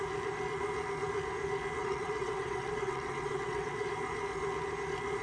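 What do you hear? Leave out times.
Electric stand mixer running at a steady speed, its flat beater stirring a thin liquid in a stainless steel bowl: an even motor hum with a steady whine.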